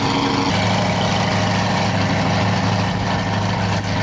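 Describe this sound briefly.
Twin-turbocharged 383 cubic inch V8 of a VH Holden Commodore drag car running loudly.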